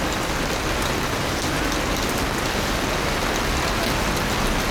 Liberation, Nice, France - Binaural rain next to tram line
Standing under a plastic cover sheltering from the rain. Trams pass, people walk by, a bird sings and dogs bark.
Recorded with 2 Rode Lavalier mics attached to my headphones to give an (imperfect) binaural array, going into a Zoom H4n.
26 February, 17:13